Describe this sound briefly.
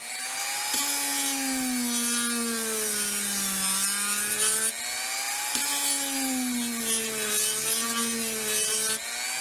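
Dremel rotary tool on its lowest speed setting, its sanding drum grinding away a model horse's plastic mane. The motor's whine keeps sagging and recovering in pitch over a constant gritty hiss.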